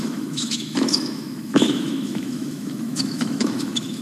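Tennis rally on an indoor hard court: sharp racket strikes and ball bounces about a second apart, the loudest near the two-second mark. Short shoe squeaks on the court and fainter hits follow, over a steady low arena hum.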